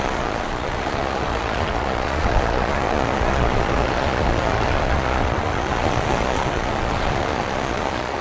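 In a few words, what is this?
waves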